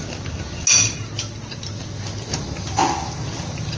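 Metal spoons clinking and scraping on ceramic plates while eating. A sharp ringing clink comes about a second in, small taps and scrapes follow, and another clink comes near the end.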